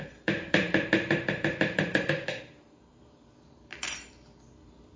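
A metal spoon clinking quickly and repeatedly against a plastic blender jug, about a dozen strikes in two seconds, as cream is knocked off the spoon into the jug. A single knock follows about four seconds in.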